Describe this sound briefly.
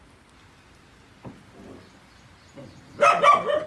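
Dogs barking.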